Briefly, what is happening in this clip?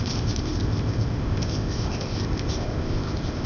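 Origami paper crinkling and crackling as it is folded and creased by hand: irregular light clicks and rustles over a steady background hiss.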